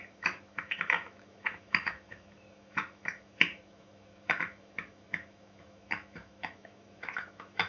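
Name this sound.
pop-pop boat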